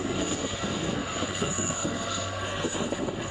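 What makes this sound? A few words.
tractor engine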